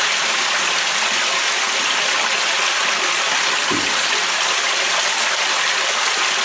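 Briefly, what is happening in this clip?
Steady rush of pumped water pouring onto and draining through a homemade fleece (Vlies) filter for a koi pond.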